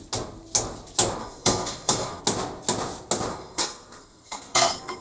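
Hammering during roof work: about nine sharp, evenly spaced blows at a little over two a second, then a short pause and two more near the end.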